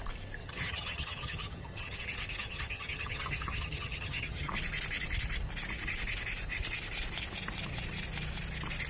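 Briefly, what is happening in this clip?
P800 wet-and-dry sandpaper rubbed back and forth along a screwdriver handle while wet sanding, giving a steady scratchy hiss with a few brief breaks between strokes.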